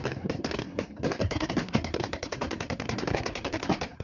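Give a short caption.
Automatic gunfire: a few scattered shots.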